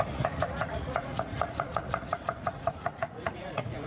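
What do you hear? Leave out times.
Cleaver slicing a peeled guava into thin wedges on a wooden cutting board.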